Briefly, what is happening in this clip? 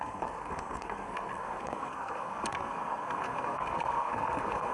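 LGB garden-scale model train with a Mallet locomotive, heard from a camera riding on the train.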